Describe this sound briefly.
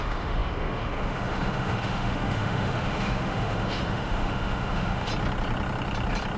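Tractor diesel engine running steadily at low speed, with faint ticks now and then.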